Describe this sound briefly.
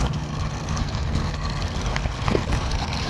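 Toy remote-control car's small electric motor whirring as it drives on asphalt, over a steady low rumble, with a few light clicks.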